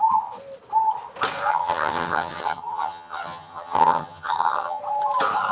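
Zebra doves (perkutut) cooing, several calls overlapping, with a run of short, evenly spaced notes in the second half and a few sharp knocks among them.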